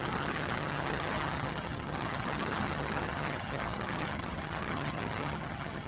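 Wind rushing over the microphone of a moving motorcycle: a steady, loud, noisy rush with no clear engine note.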